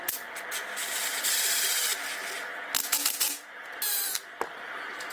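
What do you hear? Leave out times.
Thin plywood pieces and bar clamps being handled on a wooden workbench: scattered short rubs, scrapes and sharp clicks over a steady background hiss.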